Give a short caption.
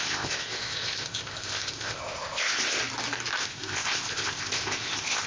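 Shiny foil gift wrapping paper being torn and crinkled by hand: irregular rustling tears and crackles.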